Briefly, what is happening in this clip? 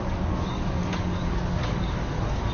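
A bus in motion heard from inside: the engine and driveline run with a steady low rumble over road noise, and a whine rises and falls in pitch as the bus speeds up and slows.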